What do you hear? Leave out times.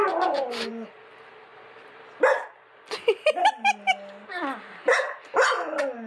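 A dog's repeated whining, yowling barks, many of them falling in pitch, coming one after another in short runs. It is a jealous dog's protest while its owner kisses another dog.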